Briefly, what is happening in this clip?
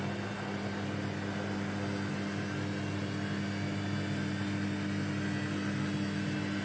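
Samsung Ecobubble front-load washing machine spinning its drum on the spin cycle: a steady motor hum and drum whir.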